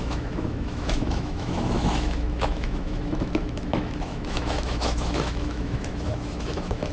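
Folding knife slitting the tape and wrapping on a small cardboard package, with scattered scraping, tearing and rustling as the wrapping is cut and pulled, and a longer rasping cut about one to two seconds in.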